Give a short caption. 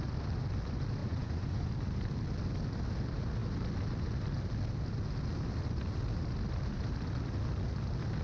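Light high-wing aircraft in flight, heard from a camera mounted outside under the fuselage: a loud, steady deep rumble of wind buffeting the microphone together with engine and propeller noise.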